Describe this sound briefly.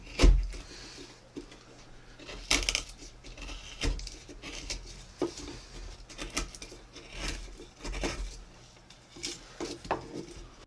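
Hand gouge cutting into the bowl of a cedar spoon: a series of short, irregular scraping and crunching strokes as the blade is pushed through tough cedar.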